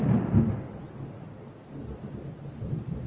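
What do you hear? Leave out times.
A thunderclap over steady rain.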